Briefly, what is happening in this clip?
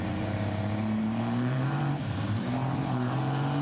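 Dodge Ram pickup's Cummins straight-six diesel running hard under full load as it pulls a weight-transfer sled.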